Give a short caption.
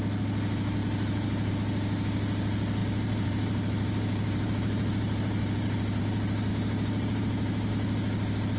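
Chevrolet Caprice's LT1 5.7-litre V8 idling steadily with no revving; the owner says it will not idle at the proper rpm despite every vacuum line being checked.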